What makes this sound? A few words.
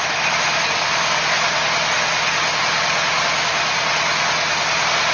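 motorcycle engine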